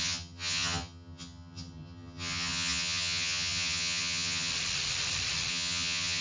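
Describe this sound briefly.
Power ratchet spinning out a long bolt from an engine's cam phaser: a few short bursts.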